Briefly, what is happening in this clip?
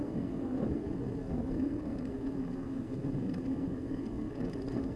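Electric mountain bike's motor whining steadily at about quarter power, its pitch sagging and picking up again a few times with speed, over a loud, rough rumble with knocks from the bumpy dirt trail.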